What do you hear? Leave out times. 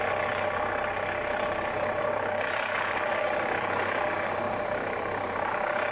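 McDonnell Douglas MD 900 Explorer helicopter hovering: its twin turbines and main rotor make a steady dense hum with whining tones, with no tail rotor because it is a NOTAR design.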